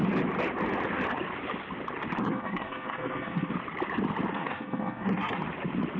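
Water sloshing and lapping at the surface, with many small sharp splashes throughout.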